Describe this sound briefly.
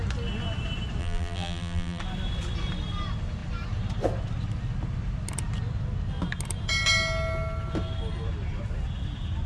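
Busy street ambience.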